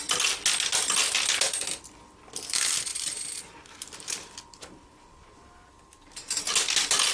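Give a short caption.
Jungle Jive coin pusher arcade machine running.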